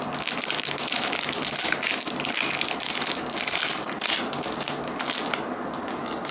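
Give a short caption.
Thin clear plastic sleeve crinkling as a silicone drinking straw is handled and slid out of it.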